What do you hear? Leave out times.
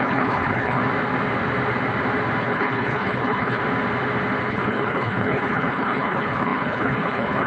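Two trains running side by side at speed, heard from the open door of a moving coach: a steady rush of wheels on rail and wind, with an electric locomotive and its coaches passing on the adjacent track.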